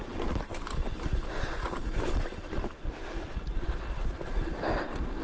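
Loud wind buffeting and rumble on the microphone, with irregular knocks and rattles from a Super73 S2 e-bike jolting over a rough dirt trail.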